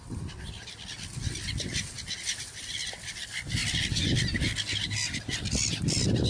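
Gulls calling in a busy, overlapping chatter, with wind rumbling on the microphone; the sound grows louder toward the end.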